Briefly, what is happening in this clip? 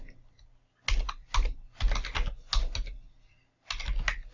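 Computer keyboard being typed on in several short runs of keystrokes, with brief pauses between the runs.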